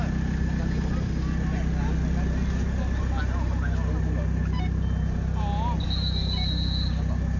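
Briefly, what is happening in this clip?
Toyota Hilux pickup truck.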